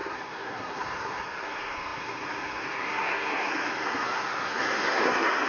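Steady hiss of skis sliding over an artificial dry-slope mat, growing slowly louder as a skier comes close.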